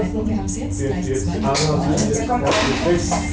Dahlhausen, Bochum, Deutschland - gaststätte heinrichsbauer
gaststätte heinrichsbauer, kassenberger str. 16, 44879 bochum
Bochum, Germany, 17 May